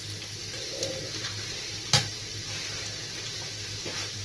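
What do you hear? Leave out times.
Rosquillas (orange-flavoured dough rings) deep-frying in a pan of hot oil: a steady sizzle, broken by a few short knocks and clinks against the pan.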